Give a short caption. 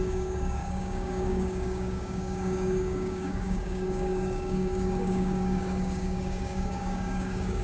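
Steady hum of running factory machinery.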